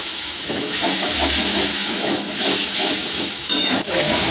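Spice paste of fennel and ground coriander sizzling in hot oil and ghee in a kadai, stirred with a flat metal spatula that scrapes the pan. There are a few sharp clicks about three and a half seconds in.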